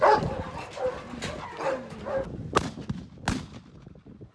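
A dog barking repeatedly for about two and a half seconds, then two sharp rifle shots under a second apart.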